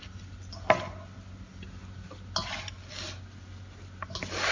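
Hands kneading and squeezing soft bread dough in a stainless steel bowl: a few short rustling squishes, with a sharp tap about half a second in.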